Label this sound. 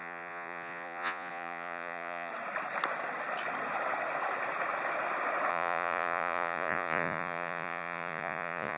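boat wake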